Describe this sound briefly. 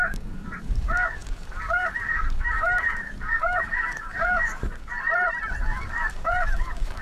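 Snow geese calling.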